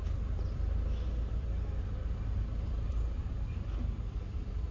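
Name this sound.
vehicle engine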